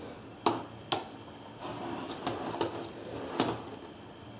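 Open metal tins of lead airgun pellets being handled and set down on a wooden table: two sharp clicks about a second in, then several lighter clicks over a soft rattle of pellets.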